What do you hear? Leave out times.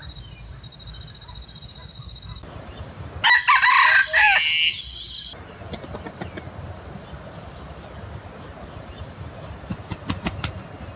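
Red junglefowl rooster crowing.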